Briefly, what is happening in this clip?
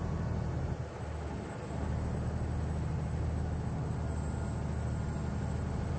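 Diesel engine of a Bangkok canal water taxi running loud and steady as the boat travels, a deep drone with a thin high whine above it.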